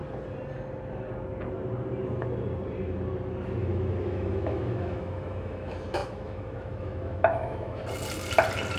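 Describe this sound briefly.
Chopped shallots going into hot coconut oil in a steel pressure cooker.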